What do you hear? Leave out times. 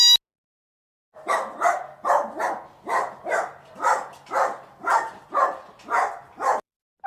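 A run of farm-animal calls.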